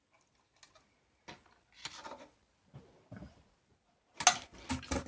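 Handling noise from the plastic parts of a dome security camera being moved and set down on a tabletop: a few faint ticks, then scattered clicks and short clattering knocks, the loudest cluster coming near the end.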